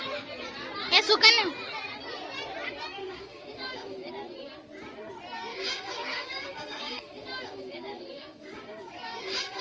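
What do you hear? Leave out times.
Many children's voices chattering and calling out at once.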